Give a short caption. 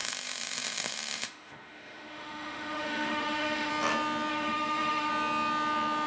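Belt grinder in use.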